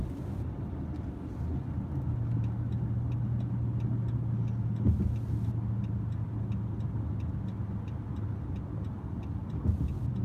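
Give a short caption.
Car cabin noise while cruising on a freeway.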